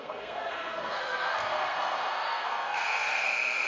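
Basketball game in a gym: players' and onlookers' voices and a ball bouncing on the court. About three seconds in, a scoreboard buzzer starts, one steady harsh tone.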